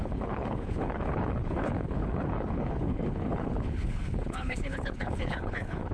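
Steady loud rumble of wind buffeting the microphone and a car driving over sand dunes, with voices talking over it in the second half.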